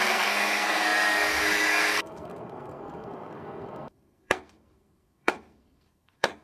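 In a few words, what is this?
forge and hammer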